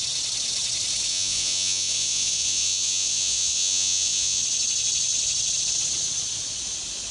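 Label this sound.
insects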